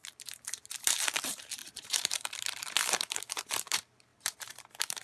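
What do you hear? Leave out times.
Foil trading-card pack wrapper being torn open and crumpled by hand.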